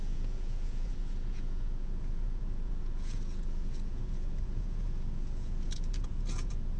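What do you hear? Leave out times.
A car running, heard from inside the cabin: a low steady rumble, with a few faint clicks.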